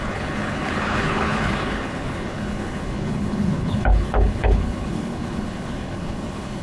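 Three quick knocks of a fist on a door, about a third of a second apart, some four seconds in.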